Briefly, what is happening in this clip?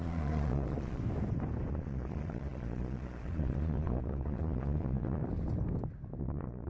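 Safari 4x4's engine running as it drives over wet, muddy ground, a steady low rumble with wind noise on the microphone at the open window.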